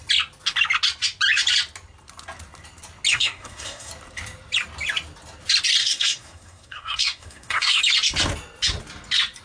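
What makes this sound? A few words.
budgie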